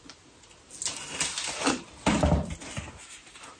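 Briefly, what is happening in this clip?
Cardboard box being opened.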